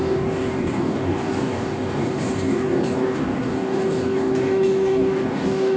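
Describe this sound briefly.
Thalys TGV power car humming close by, with a steady electrical whine over the machinery noise.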